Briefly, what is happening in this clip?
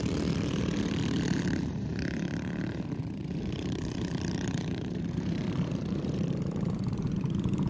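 A pack of small minibike engines running together at a race.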